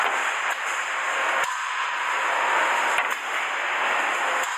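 Pneumatic cylinder piston travelling too fast and slamming into the end of its stroke: several sharp knocks of shock load over a steady hiss of air and machine noise.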